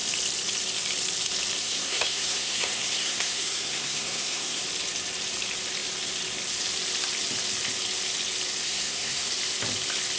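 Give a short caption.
Flour-dredged rabbit pieces deep-frying in hot oil in a stainless steel pot: a steady, dense sizzle. A few light metal clicks come from the tongs moving the pieces.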